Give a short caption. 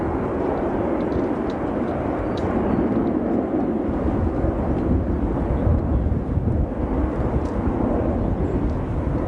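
Airbus A380 four-engine jet airliner flying low overhead: a dense, steady jet rumble.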